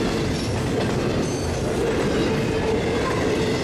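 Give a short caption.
Double-stack intermodal freight cars rolling past: a steady rumble of steel wheels on rail, with scattered clicks as wheels cross rail joints and a steady ringing tone from the wheels and rails.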